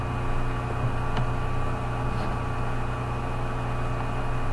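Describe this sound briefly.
Steady electrical hum and hiss from the recording setup, with several fixed steady tones and a faint pulsing low drone.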